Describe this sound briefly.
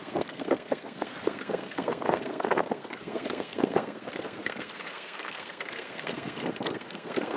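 Choppy water splashing and slapping against a small inflatable boat, with wind buffeting the microphone.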